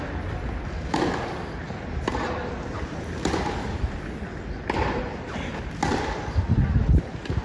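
Tennis ball struck back and forth with racquets in a rally on a grass court: sharp pops every second or two, with softer knocks between them. A low rumble near the end.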